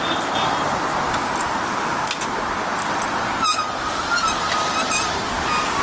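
Steady city road-traffic noise. About three and a half seconds in there is a sharp metallic click, then a short, thin, wavering high ringing tone.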